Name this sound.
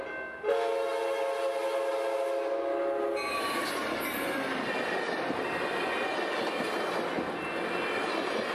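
train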